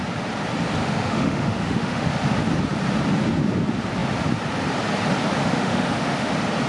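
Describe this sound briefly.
Ocean surf breaking with wind buffeting the microphone: a steady rushing noise.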